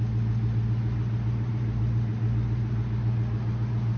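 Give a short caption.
1969 Plymouth Road Runner's 440 big-block V8 idling steadily through its dual exhaust.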